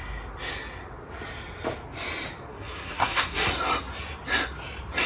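A man breathing hard, with a string of irregular sharp breaths and gasps, winded from the exertion of burpees with push-ups.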